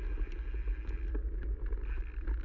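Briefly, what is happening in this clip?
Mountain bike riding fast down a forest trail: continuous wind buffeting on the microphone and tyre noise over the dirt and gravel path, with frequent small clicks and rattles from the bike over rough ground.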